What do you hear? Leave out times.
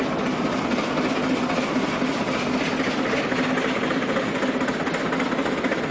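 Steam road locomotive running along a paved road, its engine and gearing making a steady, fast clatter.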